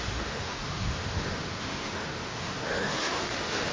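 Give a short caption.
Rustling of leafy undergrowth and dry leaf litter as a person reaches through the plants by hand.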